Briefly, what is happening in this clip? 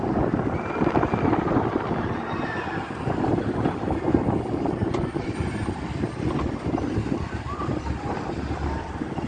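Steady rumbling wind and outdoor noise heard from a moving open-air ride car high above an amusement park, with faint distant voices now and then.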